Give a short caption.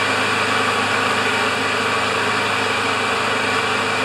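Honda engine on a LawnBoy push mower running steadily.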